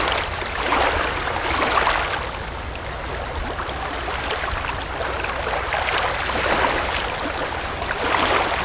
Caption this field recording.
Wave and tidal, Wind, Zoom H6 + Rode NT4